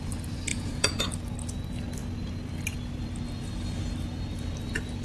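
A metal spoon clinking and scraping against a ceramic plate a handful of times while stirring food, each contact short and light, over a faint steady hum.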